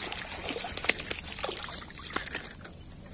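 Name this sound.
fish splashing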